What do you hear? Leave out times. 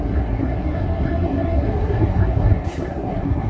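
GB Railfreight Class 66 diesel locomotive 66783 passing, its two-stroke V12 engine running and growing louder as it draws near, with wheels rolling on the rails.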